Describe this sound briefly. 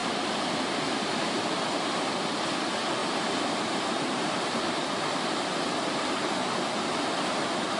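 Loud, steady rush of water pouring through a dam's open spillway gates.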